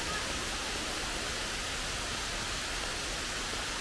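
Steady, even rushing background noise of a large airport terminal hall, with no distinct events.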